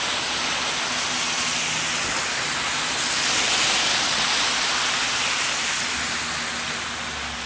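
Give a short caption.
Steady hiss of rain and water on a flooded street, with a vehicle engine idling as a low hum underneath.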